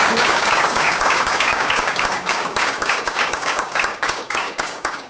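Small audience applauding: dense clapping that thins out into scattered single claps and stops at the end.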